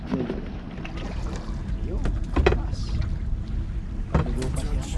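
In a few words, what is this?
boat deck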